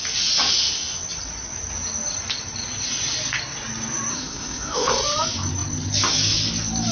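A steady, high-pitched insect drone of crickets, with a few soft clicks. A mother cat gives a short meow about four and a half seconds in and another near the end, calling her kitten.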